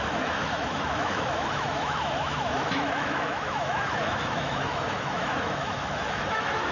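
Emergency vehicle siren wailing in quick up-and-down sweeps, about two a second, over a steady background din.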